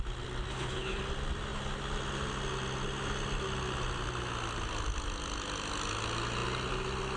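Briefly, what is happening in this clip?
Farm tractor's diesel engine running under load as it pulls a rotary tiller through wet paddy mud, with a steady whine above the engine note. The pitch sags and recovers a few times as the load changes.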